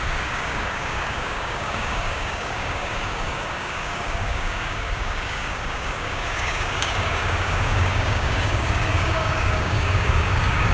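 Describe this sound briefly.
Airbus A330-223 airliner's twin Pratt & Whitney PW4000 turbofans at low taxi thrust as it taxis onto the runway: a steady jet rumble with a faint high whine.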